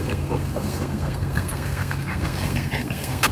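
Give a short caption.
Dogs panting on a walk through tall grass, with scattered brushing noises and clicks.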